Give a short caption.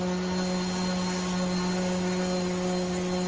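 Random orbital sander running steadily as it sands the flat panels of an old wooden door, with a constant motor hum and a high, even hiss from the paper on the wood.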